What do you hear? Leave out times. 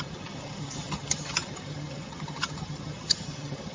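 Macaque eating fruit.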